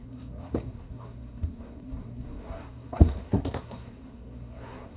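Handheld camera being handled: a few short knocks and bumps, the loudest about three seconds in, over a steady low hum.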